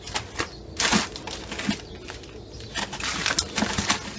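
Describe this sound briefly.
Scattered soft rustling and crinkling of wrapped gift packages and their wrapping being handled and sorted, in short irregular bursts.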